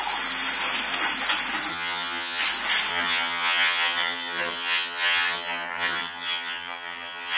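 A steady, fairly loud hiss with faint, indistinct sounds underneath.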